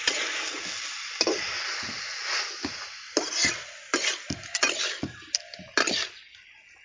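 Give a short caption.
Brinjal, potato and tomato pieces frying in hot oil in a steel kadai, tomatoes just added.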